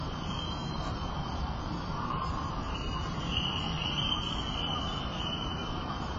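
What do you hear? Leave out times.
An insect trilling at a high, even pitch over a steady low background hum.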